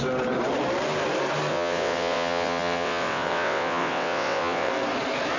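A NASCAR Toyota Camry race car's V8 engine revving hard through a burnout, its pitch swinging up and down as the rear tyres spin.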